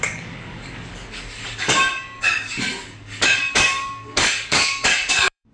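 A series of about ten hammer strikes that ring like metal, roughly three a second. They start about two seconds in and stop abruptly near the end.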